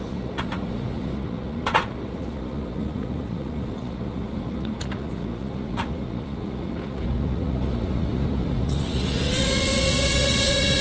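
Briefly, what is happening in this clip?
A handheld micromotor rotary tool with a small abrasive point grinds a 3D-printed metal pen barrel.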